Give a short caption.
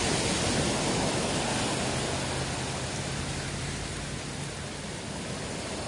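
Ocean surf breaking and washing up a sandy beach: a steady rushing noise that swells a few times as waves come in.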